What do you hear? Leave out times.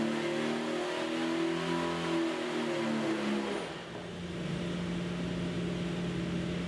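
Jeep 4.6-litre stroker inline-six running on an engine dyno.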